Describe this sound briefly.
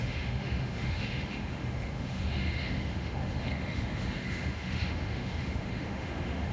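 Neighbourhood birds chirping and calling on and off.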